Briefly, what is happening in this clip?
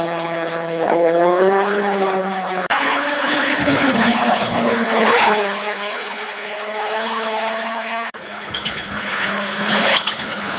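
Hillclimb race cars accelerating hard uphill past the spectators, first a Mitsubishi Lancer Evo X.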